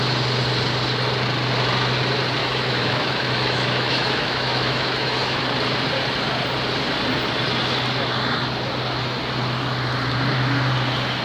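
Steady urban traffic noise with a constant low hum, no single event standing out.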